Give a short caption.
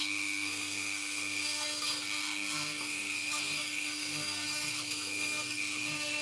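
Handheld high-speed rotary tool with a small pointed grinding bit running steadily, shaping an epoxy repair on cast iron, with a constant whine and gritty hiss.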